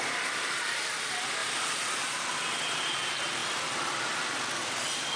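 Steady city street traffic: a continuous hum of motorbike and car engines with road noise around a moving pedal cyclo.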